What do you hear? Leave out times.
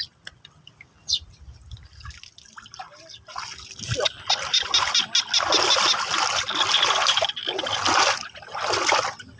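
Shallow flowing water, with scattered small drips and trickles.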